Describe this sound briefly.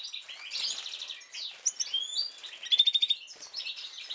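Several caged goldfinches and canaries singing at once, an unbroken tangle of rapid trills and repeated chirping phrases.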